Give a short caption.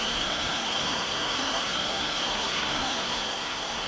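Steady noise of a MiG-29's twin Klimov RD-33 turbofans and the rushing airflow in high-altitude flight: an even hiss with a high whine running through it, unchanging.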